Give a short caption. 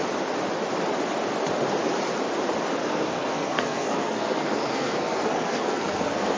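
Steady rushing of the North Fork of the Virgin River flowing over rocks through the Narrows slot canyon, with a few faint ticks here and there.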